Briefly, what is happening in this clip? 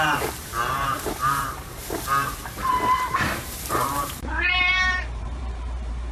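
A string of animal calls from several cut-together clips.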